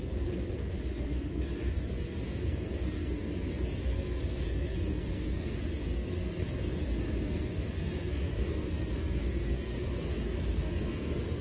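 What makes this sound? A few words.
freight train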